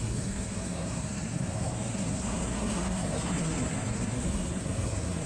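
Steady noise of motor scooter engines running, with faint indistinct voices.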